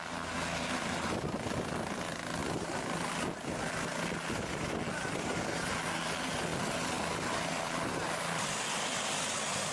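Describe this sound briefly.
Helicopter rotor and turbine running steadily as it flies low and sets down.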